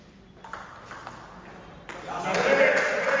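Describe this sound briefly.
Table tennis ball striking bats and table.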